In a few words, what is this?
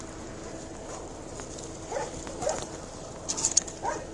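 dog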